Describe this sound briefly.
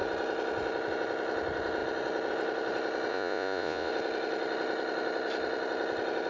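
Engine sound from a radio-controlled truck's sound unit, a simulated diesel running at a steady, unchanging pitch, with faint irregular low rumbles beneath.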